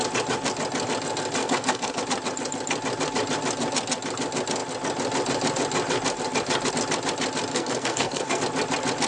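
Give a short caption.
Brother NV2600 embroidery machine stitching an embroidery design.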